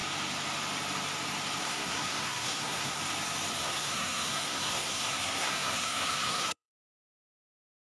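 Band sawmill running steadily while a timber beam is fed through it, a continuous low hum under a wide noisy whir. About six and a half seconds in, the sound cuts off suddenly to dead silence.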